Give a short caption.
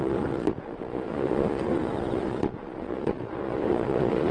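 Aerial firework shells bursting.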